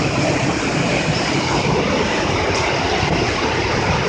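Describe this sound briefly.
Steady rush of a mountain river's white water tumbling over rocks, with a few brief knocks.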